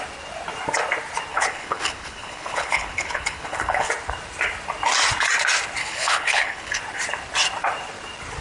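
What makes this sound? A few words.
paper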